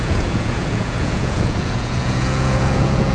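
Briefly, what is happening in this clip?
Scooter engine running steadily under way, heard from on board, with wind noise on the microphone. The engine note shifts in pitch a few times as the speed changes.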